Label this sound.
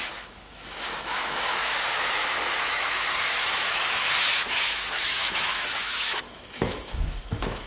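sponge scrubbing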